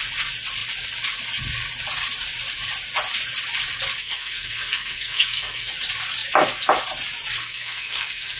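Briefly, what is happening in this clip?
Knife cutting vegetables on a plastic cutting board.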